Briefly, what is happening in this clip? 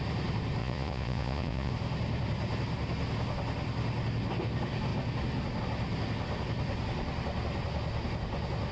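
Passenger train running along the track, heard from inside the coach as a steady low rumble of wheels and running gear.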